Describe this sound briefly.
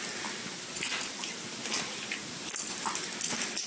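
Husky and miniature pinscher play-wrestling on a blanket, the pinscher nibbling at the husky.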